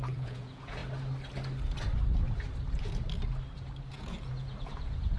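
Wind buffeting the microphone, a heavy low rumble that swells about two seconds in and stays gusty.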